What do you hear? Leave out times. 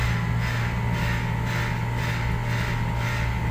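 A motor running steadily with a low hum and a faint, quick, regular pulsing above it.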